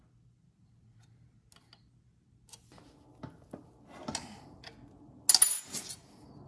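Scattered light metallic clicks and clinks of a wrench and small hardware being handled on a brake booster's steel mounting bracket, with a louder cluster of clinks about five and a half seconds in.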